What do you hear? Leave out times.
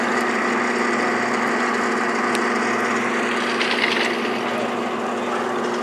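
A steady motor hum with several even tones throughout.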